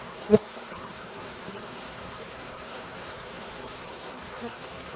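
A swarm of honeybees buzzing in a steady hum as they crowd into a swarm box, with a brief sharp blip about half a second in.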